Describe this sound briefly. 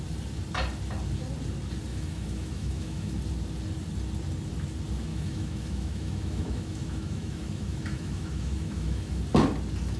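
Food frying in a pan on a gas stove, a steady sizzle.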